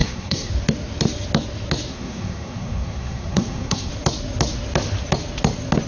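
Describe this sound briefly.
A small hand tool knocking a bamboo stake into hard sandy ground.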